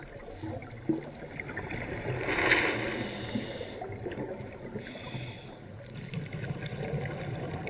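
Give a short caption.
Muffled underwater sound through a dive camera's housing, with swelling, gurgling stretches of scuba exhaust bubbles.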